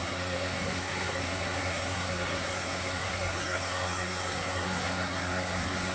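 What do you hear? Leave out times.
Blaw-Knox PF400-A tracked asphalt paver's John Deere four-cylinder turbo diesel running steadily.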